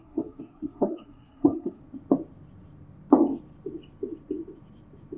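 Whiteboard marker writing on a whiteboard in short, quick separate strokes, several a second, with one louder stroke about three seconds in.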